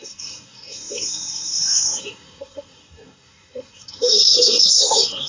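A voice breaking up over a poor video-call connection: clipped, garbled fragments with chirp-like, hissy distortion, in two short stretches, the busier one about four seconds in.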